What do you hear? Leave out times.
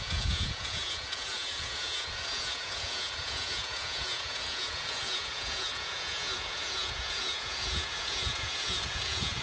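Electric angle grinder with an abrasive disc grinding steel knife blades. It runs steadily with a high whine that wavers in pitch as the disc bites into the steel, over a gritty grinding noise.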